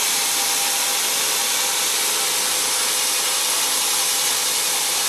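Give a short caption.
Band sawmill's blade running and cutting lengthwise through a thick squared block of wood: a steady sawing noise with a faint constant whine.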